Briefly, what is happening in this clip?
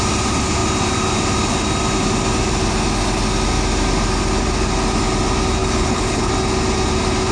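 Isuzu Giga fire truck's diesel engine running steadily at a constant speed, driving the fire pump that feeds the roof water monitor, with a hiss of spray from the water jet.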